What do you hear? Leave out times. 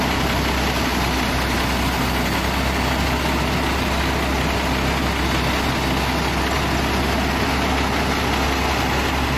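XCMG XE150D hydraulic excavator's diesel engine running steadily with a low hum while it works its boom and bucket in the dirt.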